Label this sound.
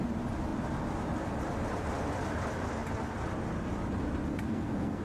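diesel locomotive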